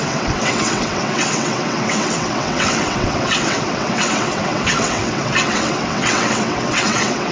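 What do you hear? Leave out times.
Cow being milked by hand.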